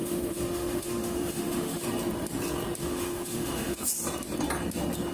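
Metal planer running a cut on a steel bar: a steady motor and drive hum with fast, even ticking, about four ticks a second, as the table carries the work under the tool. A brief hiss a little past three and a half seconds in.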